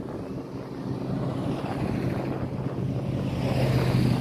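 Road traffic: a vehicle approaching and passing close, its engine hum and tyre noise growing steadily louder to a peak near the end.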